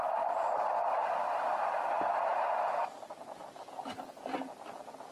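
Audio from a scary YouTube video playing on a device: a steady noisy hiss, like static, that cuts off suddenly about three seconds in, followed by a few faint clicks and knocks.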